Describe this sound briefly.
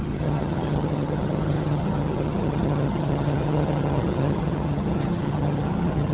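A city bus heard from on board: the engine runs under road noise.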